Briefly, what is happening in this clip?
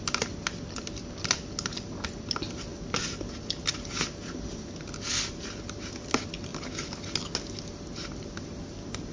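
Plastic spoon and fork clicking and scraping against a plastic food container in irregular short ticks, with chewing between them.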